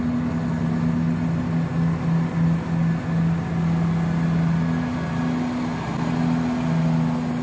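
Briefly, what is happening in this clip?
East Midlands Railway Class 170 Turbostar diesel multiple unit running through the station, its underfloor diesel engines and wheels growing louder as it approaches.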